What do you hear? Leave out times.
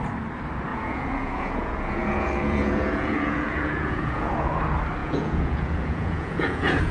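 Road traffic passing close by: car, van and motorcycle engines with tyre noise, swelling and fading as vehicles go past.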